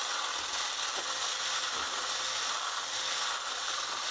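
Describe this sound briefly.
Hand-held stick blender with a whisk attachment running steadily, whisking oil and honey in a small glass bowl.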